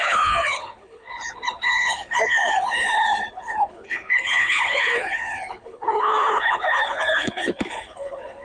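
Gamecocks crowing over and over, a crow every two seconds or so, with some clucking between them. Two sharp knocks come near the end.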